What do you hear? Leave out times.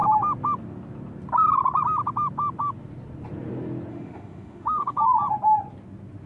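Zebra dove (perkutut) cooing.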